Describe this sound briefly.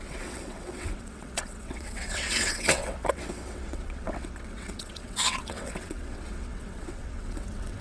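Close-miked eating sounds of watermelon.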